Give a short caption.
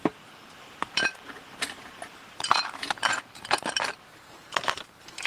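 Glass and other hard items clinking and knocking as they are handled and set down, some strikes with a short ring, with rustling in between.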